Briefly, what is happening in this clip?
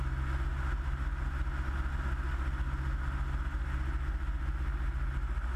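Light aircraft engine and propeller running steadily at cruise, heard from a wing-mounted camera with heavy wind rush.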